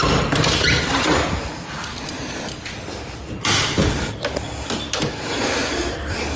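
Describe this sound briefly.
Keys jangling and a lever-handle door lock clicking and rattling as a key is worked in the lock. A string of sharp clicks.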